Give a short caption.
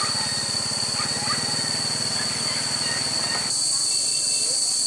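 Poultry calling in short chirps over a steady high-pitched drone.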